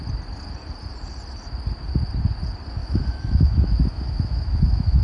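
Steady high-pitched chirring of insects. Wind buffets the microphone in low rumbling gusts that grow stronger in the second half and drown the chirring.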